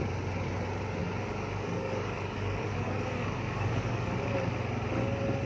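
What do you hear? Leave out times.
Vehicle engine running steadily at low speed, its pitch wavering slightly up and down, with a few short knocks and rattles as it bumps along a rutted dirt track.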